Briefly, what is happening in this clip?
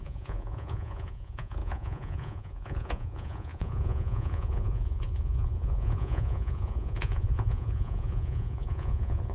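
Quail eggs boiling in a steel pot while being stirred with a wooden spatula: the water bubbles with a low rumble, and sharp clicks come as the shells knock against each other and the pot.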